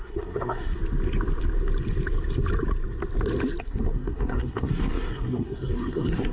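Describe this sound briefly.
Muffled underwater water noise picked up by an action camera held below the sea surface: an uneven low rumble and gurgling of moving seawater against the camera housing, starting abruptly as the camera goes under.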